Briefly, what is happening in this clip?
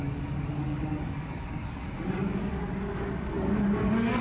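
Nissan GT-R's twin-turbo V6 running under throttle in a road tunnel, heard from a following car: steady engine drone.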